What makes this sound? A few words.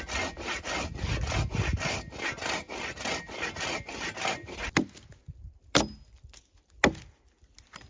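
hand saw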